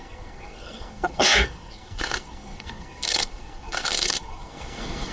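A run of short, sharp breathy blasts from the animals: one loud blast about one and a half seconds in, then three softer ones over the next three seconds.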